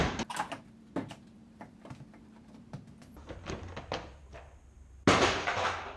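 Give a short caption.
Repeated thunks, knocks and clatter of plastic trim panels, hoses and tools being pulled off and handled in a car's engine bay, in separate bursts with several abrupt breaks.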